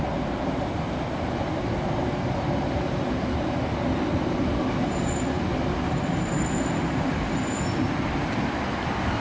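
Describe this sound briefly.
Class 150 Sprinter diesel multiple unit drawing into a station platform, its engine and wheel noise growing steadily louder as it comes near.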